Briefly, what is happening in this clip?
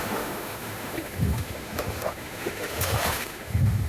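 Shallow water lapping and splashing over a pebble shore.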